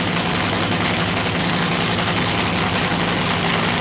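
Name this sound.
race car engine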